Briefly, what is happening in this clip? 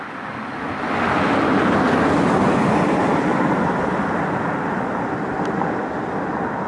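A vehicle passing close by.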